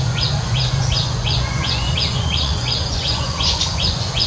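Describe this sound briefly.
Outdoor ambience of birds chirping.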